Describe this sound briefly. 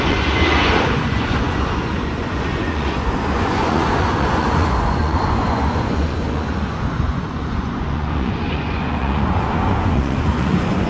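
Jet airliner engine noise.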